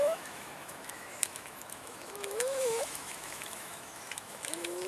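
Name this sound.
cat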